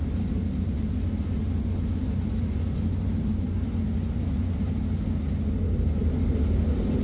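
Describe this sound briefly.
Ferry's engines running at cruising speed, a steady low drone, with the rush of the churning wake behind the vessel.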